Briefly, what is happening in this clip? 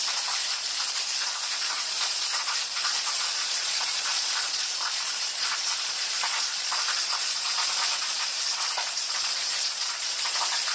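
Steady rain falling on plant leaves at night, a constant hiss with a dense patter of drops.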